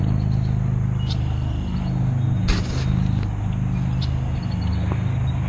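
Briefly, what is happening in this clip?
Electric trolling motor on an aluminium canoe running with a steady low hum whose pitch steps up and down as the speed changes.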